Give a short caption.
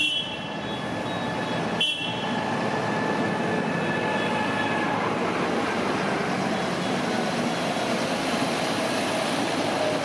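Farm tractors driving past in a slow parade, their engines running steadily, with repeated short horn toots.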